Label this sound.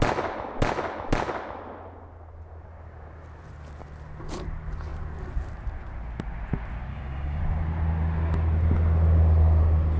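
pistol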